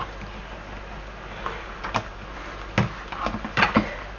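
Spoon and fingers working puréed beetroot over a blown-out egg in a plastic tub: a few faint, scattered clicks and soft taps, more of them in the second half.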